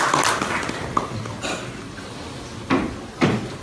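Scattered applause from a small audience, the last few hand claps trailing off in the first half second, then room noise with a few dull knocks, two of them about three seconds in.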